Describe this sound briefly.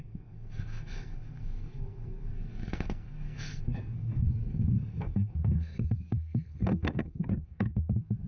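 Knocks and clatter of fishing tackle being handled on a boat, over a steady low rumble, with a few short bursts of hiss.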